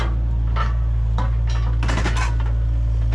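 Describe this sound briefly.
Kubota KX057 mini excavator's diesel engine running steadily while its bucket and thumb tear into a minibus body, with irregular crunching, clattering and breaking of sheet metal, wood and glass.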